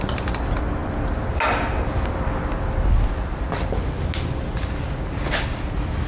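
A few sharp clicks and taps over low background rumble. The loudest is a single crisp click about one and a half seconds in, and fainter ones follow near the middle and end.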